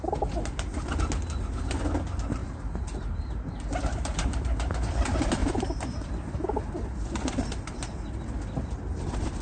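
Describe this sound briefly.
Domestic pigeons in a loft cooing, with wings flapping and scattered sharp clicks, over a steady low rumble.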